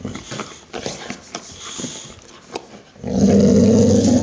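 A dog tugging on a plush toy gives a loud growl lasting about a second, starting a little over three seconds in; before that only faint scuffling and mouthing sounds.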